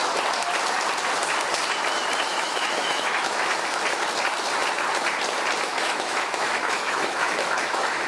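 Audience applause: many people clapping, dense and steady.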